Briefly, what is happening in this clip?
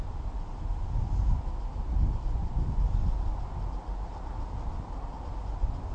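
Outdoor wind buffeting the camera microphone as a low, uneven rumble that swells and fades, with a faint steady tone underneath.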